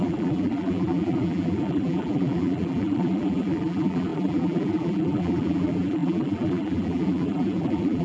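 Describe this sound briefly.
Steady cabin drone inside a Boeing 767-300ER in flight, heard from a seat over the wing: its Rolls-Royce RB211 engines and rushing airflow make a deep, even roar that does not change.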